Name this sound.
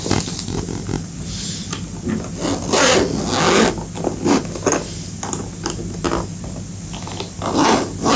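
zipper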